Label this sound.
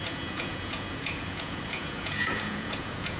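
mantel clock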